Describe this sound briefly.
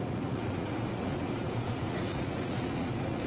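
MTR M-Train door-closing sequence.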